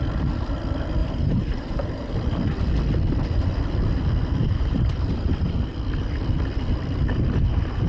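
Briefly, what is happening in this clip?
Mountain bike being ridden over a dirt trail: a continuous uneven rumble of tyres and wind on the microphone, with a few sharp knocks and rattles.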